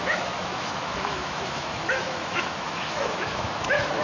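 German Shepherd dog giving a string of short, high yips and whines, coming closer together toward the end, as it heels in eager drive.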